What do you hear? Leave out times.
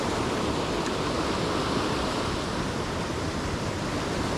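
Ocean surf breaking and washing over shoreline rocks: a steady, loud rushing that swells a little now and then.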